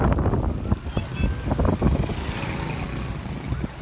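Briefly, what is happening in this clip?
Heavy road traffic with engines and wind buffeting the microphone, and a siren wailing in several spells, rising and falling in pitch.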